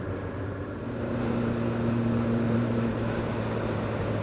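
Triumph Speed Four's inline-four engine running steadily under way, getting louder about a second in as it pulls and then holding an even note.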